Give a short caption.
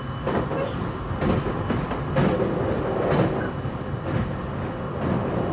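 Running sound inside a JR East E721 series electric train's motor car.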